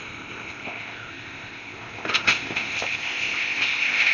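Hot oil in a wok sizzling faintly under fried onions. A few knocks of a metal spatula come about two seconds in, and then sliced mushrooms go into the pan and the sizzle builds steadily louder.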